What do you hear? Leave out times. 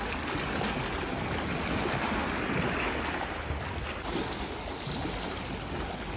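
Small waves lapping and splashing against a rocky shore, with wind rumbling on the microphone.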